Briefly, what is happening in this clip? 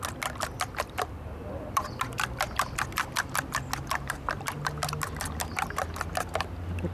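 Fork beating eggs in a plastic bowl.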